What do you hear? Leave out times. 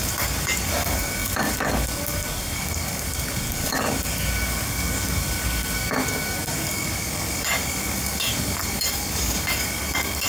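Cashews and raisins sizzling in ghee in a small iron kadai, frying until golden. A ladle stirs them, scraping and clinking against the pan in many short, irregular knocks over a steady hiss.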